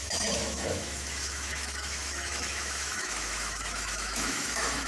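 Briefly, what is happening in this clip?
Tomato sauce sizzling in a frying pan on a gas hob, just after water has been added, with a steady hiss.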